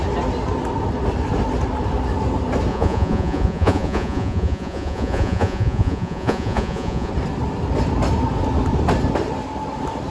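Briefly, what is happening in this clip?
Electric tram running along street track: a steady rumble of wheels on the rails.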